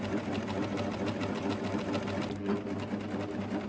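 Coverstitch machine running steadily, stitching a twin-needle hem in an even, fast rhythm over its constant motor hum.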